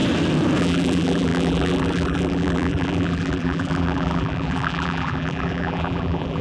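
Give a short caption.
Fighter jet taking off, its jet engines at full power on the takeoff roll.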